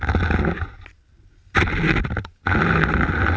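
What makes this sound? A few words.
skis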